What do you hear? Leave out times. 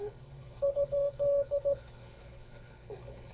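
Two-tube 1T4/3V4 regenerative shortwave receiver being tuned across the 40-meter band: Morse code tones keyed on and off, and whistles that slide in pitch as the dial moves through signals.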